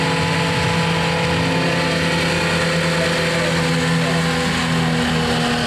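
Loud burnout by a Holden VB Commodore: the engine is held at steady revs while the rear tyres spin and smoke on the pad. The engine note sags a little near the end.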